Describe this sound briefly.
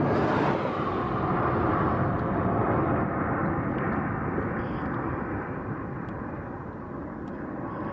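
Boeing 747-400 on final approach flying past, its four jet engines running loud with a whine whose tones slowly fall in pitch.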